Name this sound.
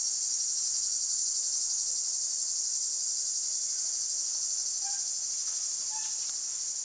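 insects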